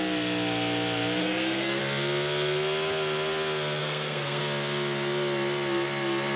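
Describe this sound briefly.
Pro stock 4x4 pulling truck's big-block V8 on a single four-barrel carburetor at full throttle, dragging a weight-transfer sled.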